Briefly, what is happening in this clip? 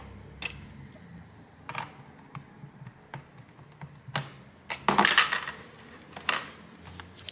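Handling noises from a laptop and tools on a cloth-covered bench: scattered short clicks and taps.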